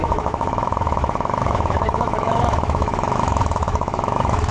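A scooter's exhaust running at idle: rapid, even popping pulses from the short tailpipe, with the note changing a little near the end.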